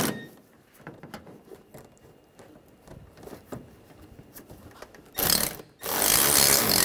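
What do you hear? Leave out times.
Cordless electric ratchet running in bursts as it drives bolts in.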